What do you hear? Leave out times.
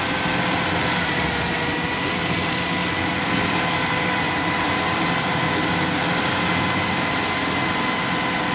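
Tracked stump grinder running at full speed with its cutter wheel grinding into a stump.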